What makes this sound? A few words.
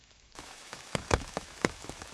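rain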